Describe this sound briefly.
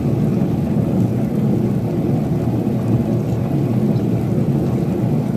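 Tabletop wet grinder running steadily, its granite roller stones churning round the steel drum with an even rumble while rice batter for idli is scooped out by hand.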